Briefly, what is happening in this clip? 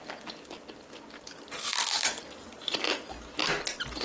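Close-miked chewing of spicy stir-fried ramen noodles topped with seasoned bracken fern: irregular wet mouth clicks and smacks.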